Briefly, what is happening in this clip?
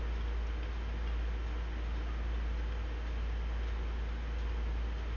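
Steady mechanical hum and rush with a deep rumble and a few held tones, unchanging throughout.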